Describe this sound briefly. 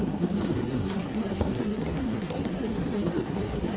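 Steady rain falling on a car's windshield and roof, heard from inside the cabin: an even, unbroken patter with most of its weight low.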